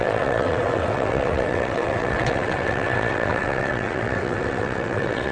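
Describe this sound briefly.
Mitsubishi F-4EJ Kai Phantom II jets' J79 turbojet engines running steadily while the aircraft hold on the ground.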